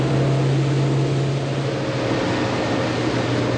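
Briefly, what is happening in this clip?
A motorboat's engine running steadily at cruising speed under way, a constant low drone, with a loud rush of wind and water over the hull.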